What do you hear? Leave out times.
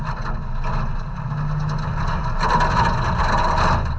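Solid-axle-swapped 1990 Toyota 4Runner crawling a rutted dirt trail: engine running at low revs, its pitch rising and falling a little. Frequent knocks and rattles come from the truck bouncing over the ruts.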